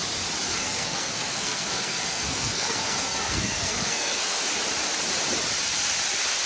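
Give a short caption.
Meoto-daki, a twin waterfall about 17 m high, pouring onto rocks: a steady rush of falling water.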